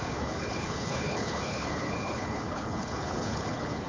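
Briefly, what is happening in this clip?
Steady rumbling wash of a harbour tug underway close by, its engines and the water blending with wind on the microphone.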